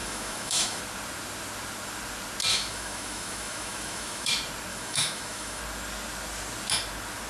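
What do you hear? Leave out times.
Rotary selector switch on a 1963 Heathkit IM-13 vacuum-tube voltmeter clicking into its detents as the knob is turned a step at a time.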